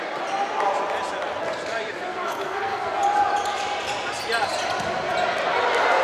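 Handball bouncing on an indoor court during play, amid players' shouts and crowd voices in a large hall.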